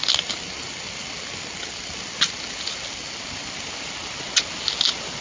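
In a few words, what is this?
knife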